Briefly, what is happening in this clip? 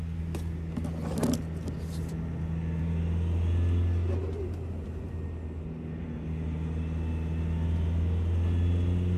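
A Ford tipper's turbocharged diesel engine, heard from inside the cab as it pulls through the gears: the engine note climbs under throttle and falls away several times at gear changes. Each time the throttle is lifted there is a short chatter of turbo flutter.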